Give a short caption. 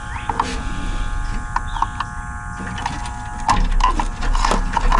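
Irregular clicks and knocks of handling work, over a faint steady hum.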